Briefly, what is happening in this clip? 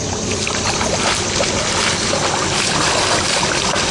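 Irregular splashing and sloshing of shallow, weedy water as a hooked buffalo fish thrashes and a wader moves through it.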